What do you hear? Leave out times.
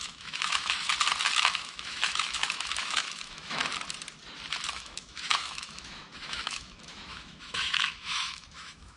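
Stiff brown paper cups rustling and crinkling as they are handled.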